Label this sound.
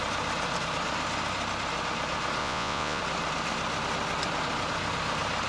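tractor engine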